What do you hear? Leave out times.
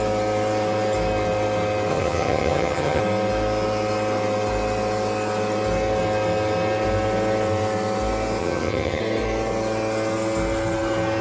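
Backpack mist duster blower's small two-stroke engine and fan running steadily, blowing granular fertilizer out through the long discharge tube.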